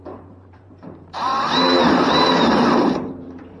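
Cordless drill driving a screw in about a two-second burst, the motor's pitch rising and falling as the trigger is worked.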